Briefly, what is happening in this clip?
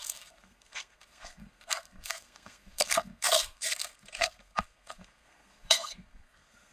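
Irregular crunches of crispy, overdone tortilla chips as nachos are picked out of a cast iron Dutch oven by hand and chewed.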